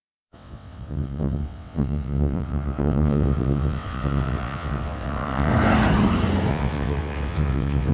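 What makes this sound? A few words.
car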